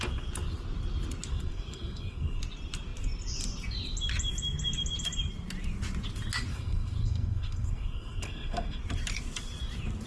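Light, irregular clicks and ticks of a battery cable's eyelet terminals and screw being fitted and threaded by hand onto the battery's negative terminal. Birds chirp in the background, with a short high chirp about halfway through.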